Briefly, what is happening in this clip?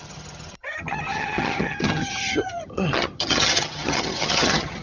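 A short intro sound.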